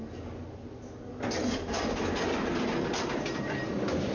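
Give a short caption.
Metro station noise with a train running.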